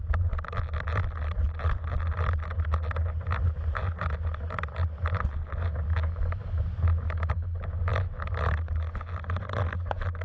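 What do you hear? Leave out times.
Wind buffeting the microphone of an action camera mounted on a windsurf rig, with water rushing and spraying as the board planes over choppy sea. The sound is a steady heavy rumble with constant rough crackles.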